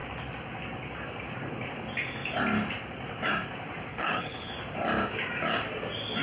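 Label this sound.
pig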